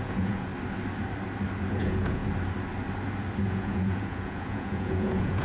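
Skyrail gondola, a small cabin hung from a suspended track and pulled by a moving cable, running along the line: a steady rumble with a pulsing low hum, and a couple of sharp clicks about two and five and a half seconds in.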